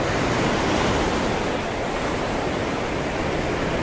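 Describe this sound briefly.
Sea waves breaking and foaming against a rocky shore.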